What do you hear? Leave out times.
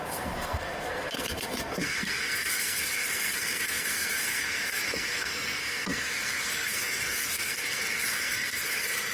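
A freshly sharpened vintage axe chopping a cotton rag on a chipboard board.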